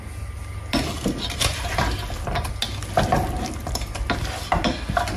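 Chicken wings being stirred through a thick barbecue sauce in a pan: a utensil scraping and knocking against the pan in irregular strokes, starting about a second in.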